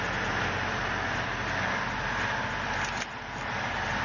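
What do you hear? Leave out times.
Ural off-road truck's engine running hard under load as the truck pushes through deep mud.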